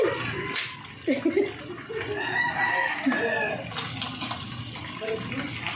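Chickens clucking and a rooster crowing over the steady sizzle of pork frying in hot oil.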